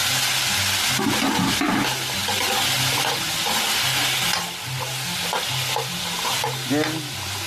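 Cubed squash frying in a hot wok with sautéed aromatics, sizzling steadily, while a metal ladle stirs it, scraping and clinking against the pan several times.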